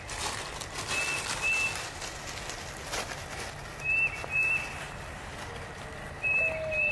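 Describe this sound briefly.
Woodland birds calling.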